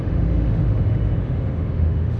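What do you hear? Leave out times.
Neoplan Transliner AN440A transit bus running as it pulls out and turns: a steady low diesel rumble.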